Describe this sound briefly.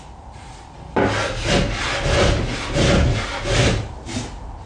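Hand plane shaving the edges of a hardwood frame: a run of repeated scraping strokes of the blade across the wood.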